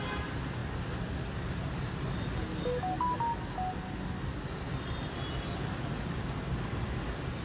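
Steady road traffic on a wet street, with vehicles running and passing close by. About two and a half seconds in, a brief run of short notes stepping up and down in pitch sounds over the traffic.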